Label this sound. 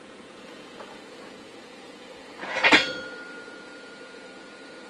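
metal clank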